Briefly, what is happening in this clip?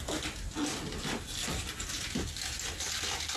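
Soft, irregular rustling and small clicks of food and utensils being handled in a kitchen.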